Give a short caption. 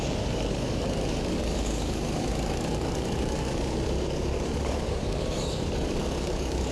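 Onboard sound of indoor karts racing: the kart engine rising and falling in pitch with the throttle, and tyres squealing briefly on the smooth indoor floor through the corners.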